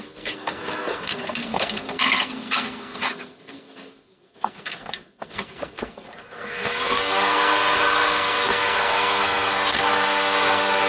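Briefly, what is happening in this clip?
Wood blocks and the table saw's rip fence being handled on the saw's metal table: a long run of irregular knocks and clacks.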